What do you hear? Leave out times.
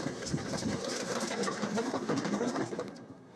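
Ffestiniog Railway Double Fairlie steam locomotive Earl of Merioneth working steam as it approaches, its exhaust chuffing in a fast, even beat over a low rumble.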